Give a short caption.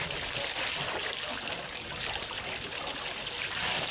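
African elephants splashing and sloshing water in a waterhole as the herd drinks.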